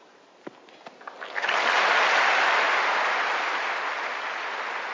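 A tennis ball struck once, then crowd applause breaks out about one and a half seconds in, rising quickly and slowly fading.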